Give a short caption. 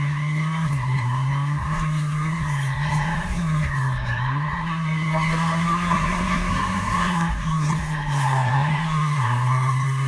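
Turbocharged Chevette drifting, its tyres squealing almost without a break while the engine revs rise and fall over and over with the throttle.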